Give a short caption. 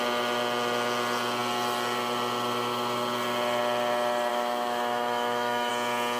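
Shop Fox spindle shaper running steadily while a curved round molding is fed by hand past its cutter: a constant machine hum and whine with a light cutting hiss.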